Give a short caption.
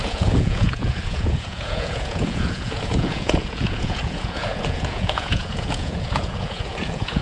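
Mountain bike riding over a rough dirt forest trail: wind buffeting the camera's microphone mixes with a low, uneven tyre rumble. Scattered sharp clicks and rattles come from the bike going over bumps.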